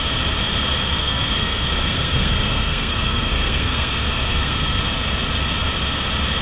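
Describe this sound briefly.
Airbus AS350 (H125) single-engine helicopter in cruise flight, heard from inside the cabin: a steady, high turbine whine over the low rumble of the main rotor, unchanging throughout.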